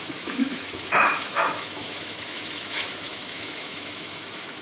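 Chili paste frying in a steel wok with a steady sizzle, while a metal spatula knocks and scrapes against the wok a few times, loudest about a second in.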